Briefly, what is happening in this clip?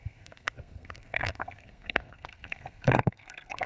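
Water splashing and sloshing in bursts as a hooked brown trout is played, landed and released in a shallow stream: a run of splashes early on, a quieter stretch.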